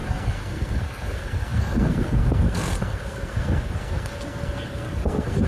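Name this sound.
vehicle engine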